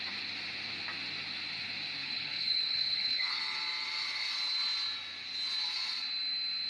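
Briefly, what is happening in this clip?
Sliding table saw running with a steady high whine, its blade cutting into a round wooden leg several times to cut the shoulders of a tenon. The longest cut comes mid-way.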